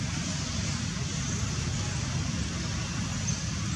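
Steady outdoor background noise: a low rumble under an even high hiss, with no distinct events.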